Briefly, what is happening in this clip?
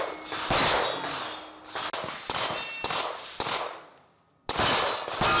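Rapid pistol shots at steel target plates, each hit leaving the plate ringing with a metallic clang.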